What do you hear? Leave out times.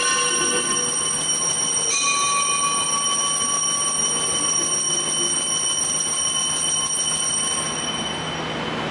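Altar bells ringing for the elevation of the host at the consecration.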